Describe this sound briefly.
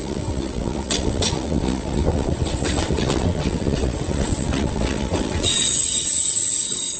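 Class 313 electric multiple unit heard from on board, its wheels rumbling and clicking over the rail joints at speed.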